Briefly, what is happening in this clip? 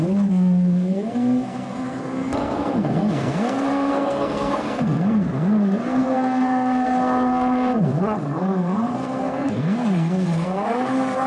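Race jet ski's engine running at high revs, its pitch dropping sharply and climbing back several times as the throttle is eased and reopened through hard turns.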